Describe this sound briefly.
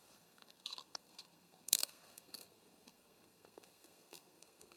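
A priest eating the communion host, a thin unleavened wafer.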